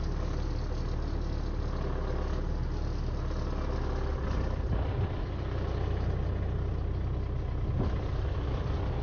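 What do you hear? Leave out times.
Manitou telehandler's diesel engine running under load as its boom fork presses a wooden post into the ground.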